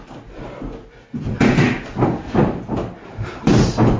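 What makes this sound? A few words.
punchbag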